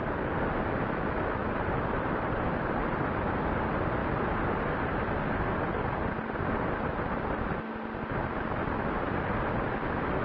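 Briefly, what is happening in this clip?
Loud rushing airflow on the microphone of a camera mounted on a flying ParkZone T-28 Trojan RC plane, mixed with a faint steady whine from its electric motor and propeller.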